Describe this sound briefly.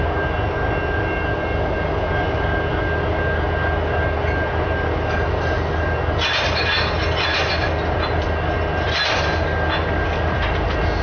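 Diesel freight locomotives idling with a steady hum and a high whine.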